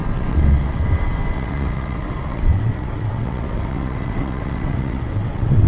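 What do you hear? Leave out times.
Motorcycle on the move, recorded on an action camera: uneven wind rumble over the microphone with engine and road noise beneath, swelling in gusts a few times, and a faint steady whine.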